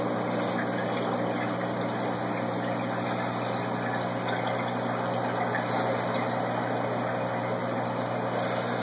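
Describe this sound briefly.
Aquarium filter pump running steadily: a continuous water trickle over a low electric hum.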